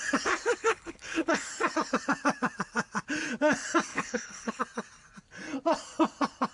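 Laughter: a long run of quick, high-pitched ha-ha syllables that breaks off briefly about a second in and again around five seconds in.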